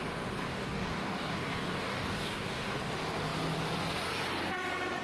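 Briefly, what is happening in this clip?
Fire trucks' diesel engines running as they move along the road.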